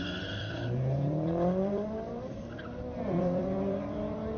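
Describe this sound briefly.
Drag-racing cars launching off the line at full throttle.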